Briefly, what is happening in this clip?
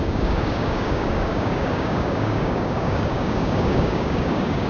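Small surf breaking and washing up the sand at the water's edge, a steady rushing wash, with wind rumbling on the microphone.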